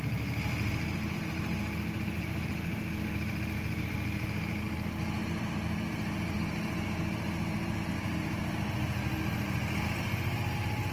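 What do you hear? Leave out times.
John Deere 6140R tractor engine running steadily as the tractor pulls a heavily loaded potato trailer through deep mud.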